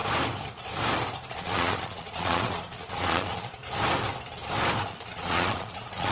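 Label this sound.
truck engine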